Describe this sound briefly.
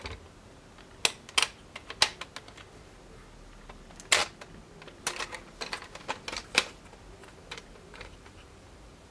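Plastic Lego Technic parts being handled and fitted together.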